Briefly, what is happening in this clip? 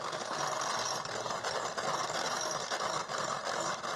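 Handheld electric mixer running steadily.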